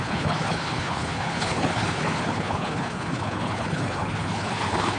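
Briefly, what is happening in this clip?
Small waves washing steadily over a shallow shoreline, with wind buffeting the microphone.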